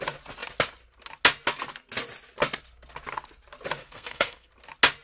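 Hands rummaging through a plastic laundry basket of plates, mugs and small household objects: a run of irregular clatters, knocks and scrapes.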